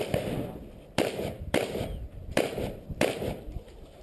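Six rifle shots in three quick pairs, the two shots of each pair a little over half a second apart, each followed by a short echo.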